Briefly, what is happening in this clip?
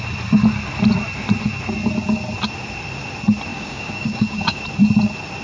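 Steady high-pitched insect drone.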